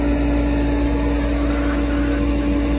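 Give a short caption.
Pool equipment running with a steady electric-motor hum carrying a constant tone, the pool pump switched on in manual mode feeding the Hayward heat pump.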